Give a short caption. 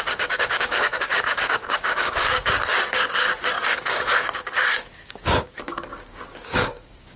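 Sandpaper rubbing in rapid back-and-forth strokes inside a cardboard rocket body tube, resanding its rear edge after the thin super glue sealing it has hardened, to get a loose slip fit for the coupler.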